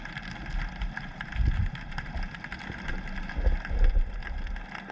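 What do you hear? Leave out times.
Underwater ambience picked up through a submerged camera: a steady low hum with a few fixed tones and faint crackle.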